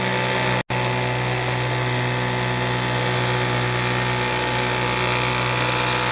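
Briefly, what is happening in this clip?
British Seagull Century 100 single-cylinder two-stroke outboard running flat out at wide-open throttle, holding steady at about 3750 rpm under a heavy load.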